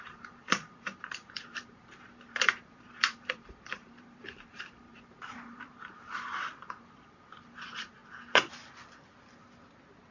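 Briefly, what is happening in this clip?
Hands working a clear plastic water bottle, cut with scissors and its cut rim wrapped in tape: an irregular run of sharp clicks, crackles and short scrapes of thin plastic.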